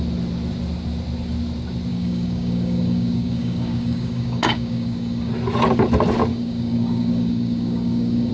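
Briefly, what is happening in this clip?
Scattered metallic clicks and knocks as rear drum-brake shoes and their hardware are handled and fitted against the backing plate.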